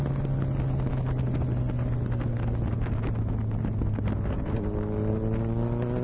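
Suzuki Hayabusa's inline-four engine under way, its note sagging slightly with a scatter of crackles and pops from the exhaust on a closed throttle, then rising again about four and a half seconds in as the throttle opens. Wind noise on the microphone.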